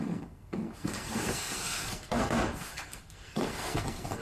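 Cardboard boxes being handled and moved: scraping and rustling with several dull thumps, the sharpest about two and a half seconds in.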